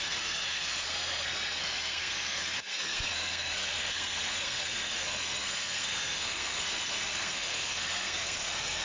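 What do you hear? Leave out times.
Vertical band saw cutting small teak logs fed by hand: a steady sawing noise from the blade over the low hum of its motor.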